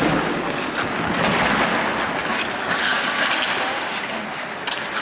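Ice hockey play: skate blades scraping the ice and sticks clicking on the puck over steady rink noise, with one sharp knock near the end.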